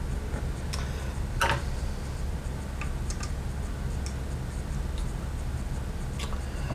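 Scattered light clicks and taps of metal kit parts and tools being handled on a workbench over a steady low hum, then a loud clatter near the end.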